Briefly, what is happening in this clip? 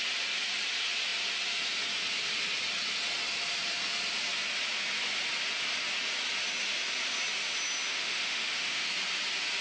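CNC bridge saw's large circular blade cutting a stone slab, a loud steady hissing grind.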